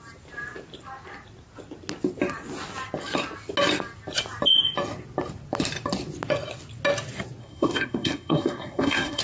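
A spoon scooping crushed clay, clicking and scraping against the container in quick, irregular strokes that start about one and a half seconds in, with one brighter, ringing clink near the middle.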